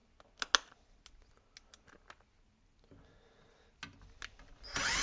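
Light metallic clicks and clinks as a Torx bit and socket are handled and fitted, then a cordless drill-driver whirs loudly for about a second near the end, driving out a Torx mounting bolt on the heater's bracket.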